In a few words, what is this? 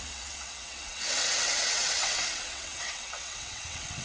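steam locomotive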